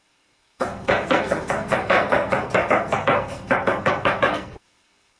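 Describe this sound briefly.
Kitchen knife chopping carrot on a cutting board.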